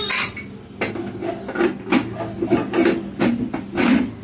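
Metal pot and kitchen utensils clinking and knocking: an irregular run of sharp taps and clanks, one or two each second.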